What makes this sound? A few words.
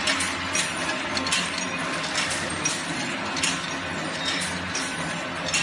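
loom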